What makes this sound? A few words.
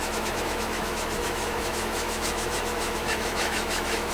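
stencil brush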